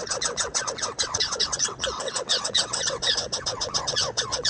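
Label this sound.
squirrel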